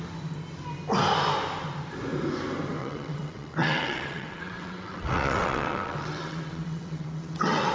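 A man's heavy, forceful exhalations, four of them roughly every two seconds: hard breathing from the effort of push-ups, one breath with each rep.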